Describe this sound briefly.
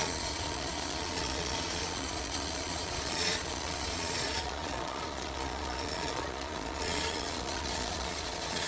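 Wood lathe spinning a wooden cot leg while a long hand-held turning chisel cuts it: a continuous scraping rasp of steel on wood, swelling now and then as the tool bites, over the lathe's steady motor hum.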